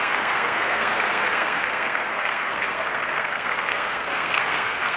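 A large banquet audience applauding steadily, many hands clapping at once.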